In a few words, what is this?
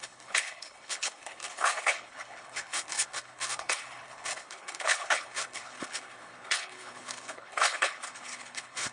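airsoft rifle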